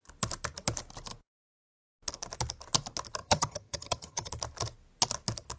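Computer keyboard typing: a short run of quick key clicks, a pause of under a second, then a longer run of clicks.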